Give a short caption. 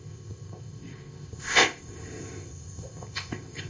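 Plastic shaker cup being handled.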